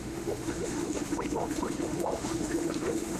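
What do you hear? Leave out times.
Berkeley pump running with a steady hum while water gurgles and rushes through the plumbing with a dense crackle of bubbles.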